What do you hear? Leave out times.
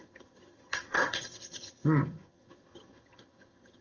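Paper fast-food packaging being handled: a few faint clicks.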